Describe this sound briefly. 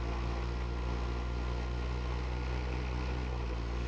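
Paramotor engine and propeller running steadily at flying power. The pitch dips and comes back up a few times as the throttle is eased off.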